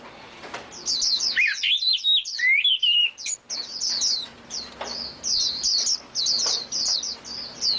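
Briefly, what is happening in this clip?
Caged songbirds chirping.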